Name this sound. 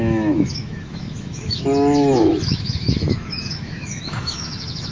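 cattle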